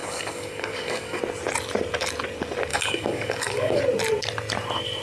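A person chewing a mouthful of burger close to the microphone: faint, scattered wet clicks and soft crunches, busiest in the middle.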